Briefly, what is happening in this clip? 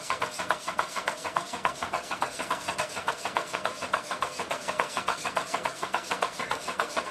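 Mechanical power hammer rapidly pounding a red-hot kanna (Japanese plane) blade held in tongs, an even run of blows over a steady hum.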